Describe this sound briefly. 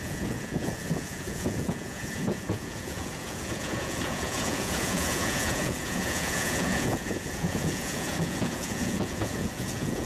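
Saxon IV K narrow-gauge steam locomotive and its train running along the track.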